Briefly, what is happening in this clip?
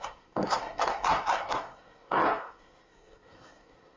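Kitchen knife chopping fresh parsley on a wooden cutting board.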